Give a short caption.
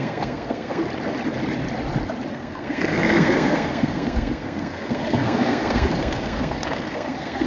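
Seawater washing and lapping over a rocky shore, with a steady wash that swells louder several times as waves surge in.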